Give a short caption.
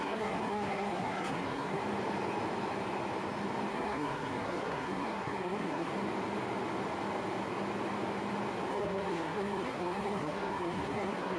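Passenger train running along the track, heard from inside the driver's cab: a steady rumble of wheels and running gear with a low hum.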